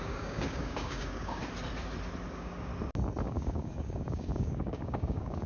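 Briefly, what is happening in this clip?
Diesel passenger train running along a station platform, a steady low engine hum over the noise of wheels on rail.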